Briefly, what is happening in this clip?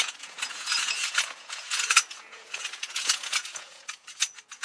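Fabric rustling and metal clicking as a folding camp cot is unpacked.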